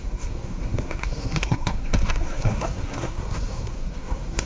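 Scattered light clicks and taps of small plastic parts being handled.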